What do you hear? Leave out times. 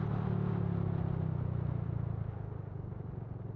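Yamaha Lagenda 115fi's single-cylinder four-stroke engine running while riding.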